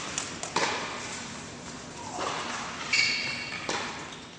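Tennis ball struck by rackets and bouncing on an indoor hard court, the sharp hits echoing around the hall. A brief high squeak comes about three seconds in, and the sound fades out at the very end.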